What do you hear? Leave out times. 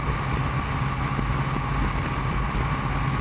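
Open-cockpit biplane's engine running steadily in flight, with the rush of air past the open cockpit. The drone holds one even pitch and loudness throughout.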